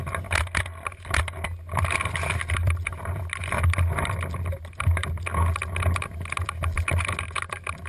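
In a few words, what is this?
paintball marker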